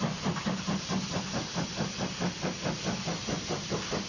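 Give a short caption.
Coaches of a passing train rumble and clatter over the rail joints, with high squealing from the wheels.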